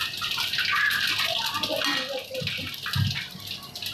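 Mustard oil sizzling in an iron kadai as spices fry in it, with a steady hiss and many sharp crackles, and a spatula stirring and scraping the pan. This is the tempering stage, spices frying in hot oil.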